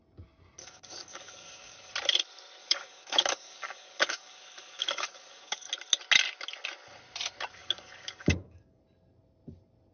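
Dishes being washed at a kitchen sink: a steady rush of running tap water with frequent clinks and knocks of dishes and utensils. It cuts off abruptly near the end with a soft thump.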